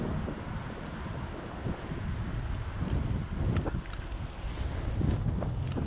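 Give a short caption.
Bicycle riding along a paved trail: steady wind rush and tyre rumble on the riding camera's microphone, with scattered light clicks.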